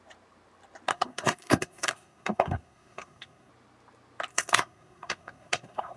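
A cardboard trading-card box being cut and pried open with a knife. The blade and cardboard make irregular sharp scrapes and clicks, in clusters about half a second in and again around four and a half seconds in.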